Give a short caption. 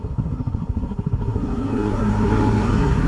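Yamaha WR250R's single-cylinder engine under way, picked up by a helmet-mounted mic.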